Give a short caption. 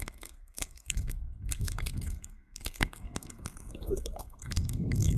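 Close-miked ASMR mouth sounds: many sharp wet clicks and smacks of lips and tongue.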